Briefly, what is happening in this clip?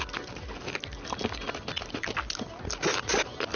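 Close-miked mouth sounds of a person chewing noodles: a run of irregular wet clicks and smacks, with chopsticks picking at the plate.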